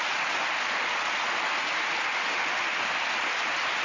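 Studio audience applauding steadily, welcoming a guest who has just been introduced.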